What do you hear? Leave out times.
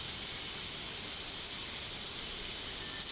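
Steady, faint, high-pitched drone of forest insects.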